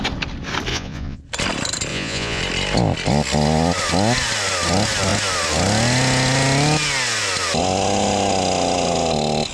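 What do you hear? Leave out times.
A hammer striking a screwdriver several times to free the seized sprocket at the tip of a chainsaw bar. Later a two-stroke chainsaw runs and is revved up and down several times.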